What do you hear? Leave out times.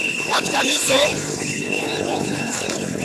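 Motorcycle engines running and revving close by, rising and falling in pitch, amid a crowd's voices. A high shrill tone sounds on and off.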